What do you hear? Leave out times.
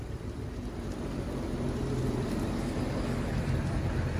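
A vehicle horn toots five short blasts.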